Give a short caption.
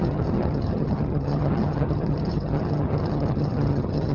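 Wind rushing over the microphone with tyre and road noise from a bicycle being ridden.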